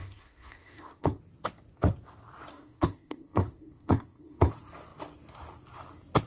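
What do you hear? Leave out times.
Hand blade chopping leafy greens for animal fodder.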